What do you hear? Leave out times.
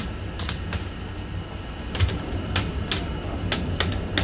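Sharp plastic clicks and snaps as a plastic pry tool works around an Asus X507U laptop's screen bezel and its clips pop loose.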